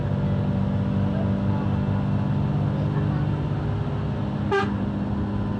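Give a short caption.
Mercedes-Benz OF 1623 RF bus's front-mounted diesel engine running steadily under way, heard from inside the cabin.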